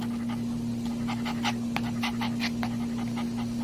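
A Maltese dog in labour panting in quick, short, uneven breaths that come thickest in the middle, over a steady low hum.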